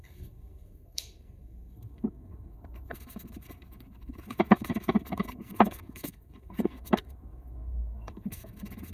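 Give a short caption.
Walnut pieces being worked by hand on a plywood workbench: irregular scraping and rubbing strokes of an applicator pad and cloth spreading an oil finish, mixed with short clicks and knocks as the wood is handled and set down.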